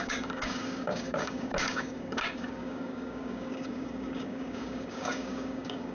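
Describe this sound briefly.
Metal wrench clinking against the nuts and threaded steel rods of a homemade wooden press as the bolts are turned down a turn at a time. The sharp clicks come in irregular clusters over a steady low hum.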